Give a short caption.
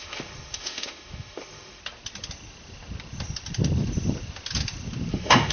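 A socket ratchet clicking in groups as the Toyota 1NZ four-cylinder engine is turned over by hand on the crank bolt.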